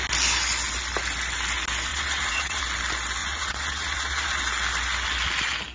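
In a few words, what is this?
running water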